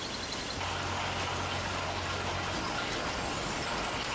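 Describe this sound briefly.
Tea-processing machinery running.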